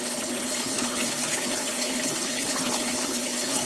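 Pump-fed water in an RCM quicksand gold concentrator welling up through the sand and trickling and splashing over its rim, with a steady hum underneath.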